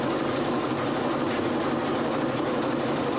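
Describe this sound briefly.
A fishing trawler's deck machinery runs steadily and loudly as a continuous mechanical drone while the trawl gear is being hauled aboard. A few faint knocks sound over it.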